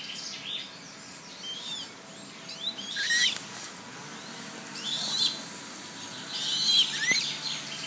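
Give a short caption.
Eurasian coot chick calling.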